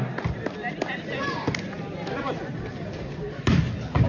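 Volleyball being played: a few light knocks in the first two seconds, then one hard, sharp smack of the ball near the end as players attack at the net, over low crowd chatter.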